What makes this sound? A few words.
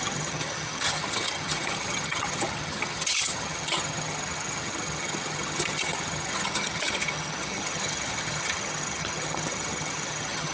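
firewood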